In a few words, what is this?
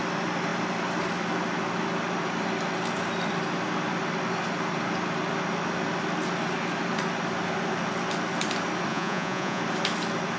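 fan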